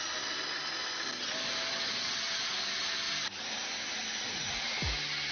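Paintbrush working thick paint on paper, a steady loud rubbing-swishing of bristles through paint. The sound changes abruptly twice, about one and three seconds in.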